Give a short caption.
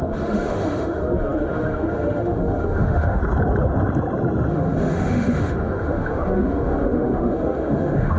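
Underwater recording on a diver's camera.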